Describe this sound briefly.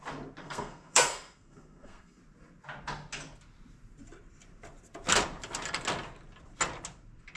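Metal parts of a collapsible aluminium dog crate knocking, clanking and scraping as its side rails are unlatched and laid on top of the crate.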